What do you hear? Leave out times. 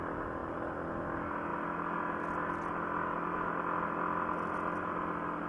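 Tracked Yamaha ATV, fitted with Commander WS4 snow tracks, running at an even cruising speed over snow: a steady engine drone whose pitch holds level throughout.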